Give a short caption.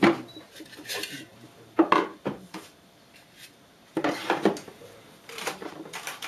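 Hollow plastic knocks, clunks and scrapes as a vaccine carrier is packed by hand, its foam insert and cold packs set in and shifted about; a handful of sharp knocks at irregular moments.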